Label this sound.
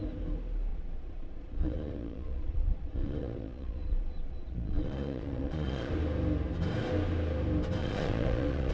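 car engine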